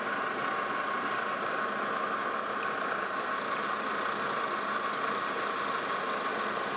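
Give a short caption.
Metal lathe running while a half-inch twist drill in the tailstock cuts into a spinning metal disc blank. It is a steady machine hum with a constant whine, unchanging throughout.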